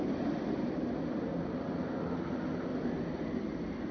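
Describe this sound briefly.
Great Bear, a B&M inverted steel roller coaster, with its train running along the track: a loud, steady rush of wheels on steel rail.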